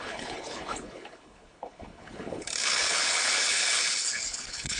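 Shimano Tiagra 130 big-game reel's clicker buzzing as line pays out from the spool, starting about three seconds in and lasting about three seconds, over the hiss of the boat's wake and sea.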